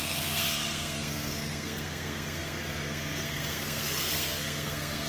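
Engine of heavy land-clearing equipment running steadily at a constant speed, an even low drone with no change in load.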